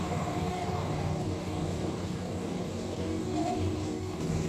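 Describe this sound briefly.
Small petrol engines running steadily: a push lawn mower with a 190 cc Honda engine and a backpack brush cutter at work.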